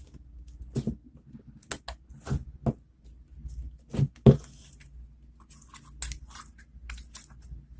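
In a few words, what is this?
slime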